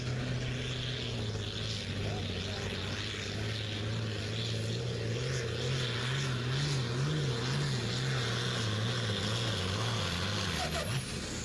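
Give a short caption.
Diesel engine of a Limited Pro Stock pulling tractor running at full load while dragging the weight sled. Its note holds steady.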